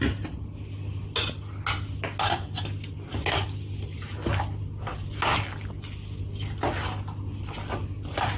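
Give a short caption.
Metal spoon clinking and scraping against a dish while stirring a thick cream dressing, in irregular strokes.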